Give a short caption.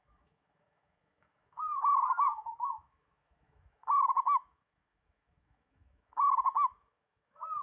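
Zebra dove (perkutut) cooing.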